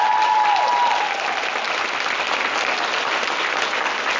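Audience applauding, with a high held cheer over the clapping that falls away about a second in; the clapping then carries on a little more quietly.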